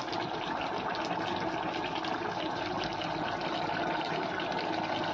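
Chicken and potato curry simmering in a frying pan on a gas burner: a steady bubbling hiss with many small crackles.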